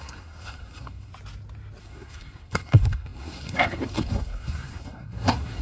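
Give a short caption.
Indistinct low voices with a few sharp knocks and thumps.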